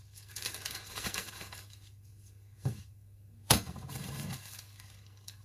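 Plastic bag of dried rose petals crinkling as it is worked open, then a sharp tick and, about a second later, a louder knock with a short rustle after it.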